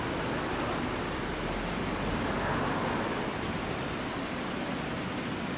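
Steady rushing background noise with a slight swell about two and a half seconds in; no bird calls stand out.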